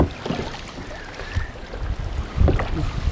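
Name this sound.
paddle splashing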